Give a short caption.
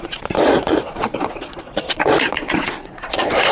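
Close-miked eating sounds: irregular chewing, biting and crunching of food in quick, uneven bursts.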